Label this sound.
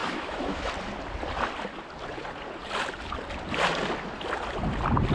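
water splashing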